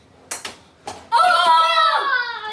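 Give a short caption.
A boy laughs briefly.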